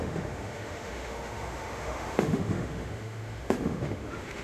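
Fireworks going off outdoors: three sharp bangs at irregular intervals, each trailing off in a short echo, over a steady low background rumble.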